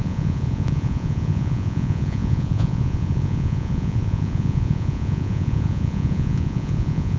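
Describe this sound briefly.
Passenger-plane cabin noise on the descent to land: the steady low rumble of engines and rushing air heard from inside the cabin, with a faint steady high tone above it.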